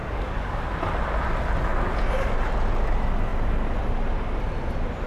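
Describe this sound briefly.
City street ambience: a steady rumble of traffic.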